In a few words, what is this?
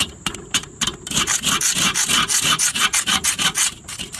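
wood scraping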